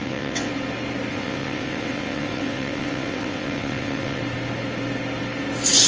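Steady background hum over a hiss, with a short click about half a second in and a brief high hiss near the end.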